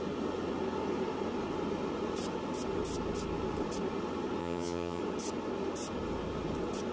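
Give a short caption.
Steady whoosh of a spray booth's extractor fan, with short, irregular high hisses of an airbrush spraying paint in quick bursts.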